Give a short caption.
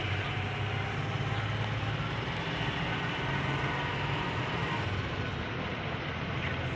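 Street traffic and crowd noise.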